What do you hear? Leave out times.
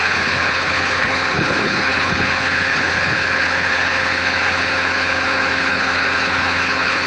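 Water-well drilling rig's engine running at a steady speed, a constant loud drone with a steady hum.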